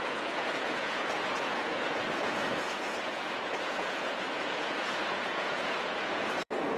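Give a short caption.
Narrow-gauge passenger train running along the track, its coach wheels clattering over the rails under a steady rushing noise.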